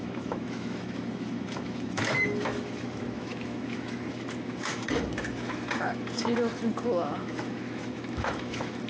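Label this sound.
water tap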